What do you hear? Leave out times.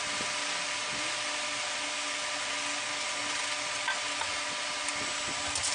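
Steady room hiss with a faint electrical hum, broken now and then by a few light clicks and taps.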